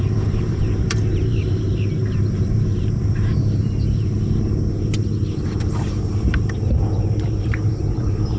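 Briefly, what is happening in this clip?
A steady low motor hum on a bass boat, even in pitch throughout, with a few faint sharp clicks over it.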